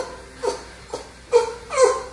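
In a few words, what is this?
dog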